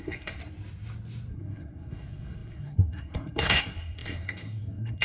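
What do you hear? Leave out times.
Metallic clinks and rattles as a jack is worked to slowly raise the engine.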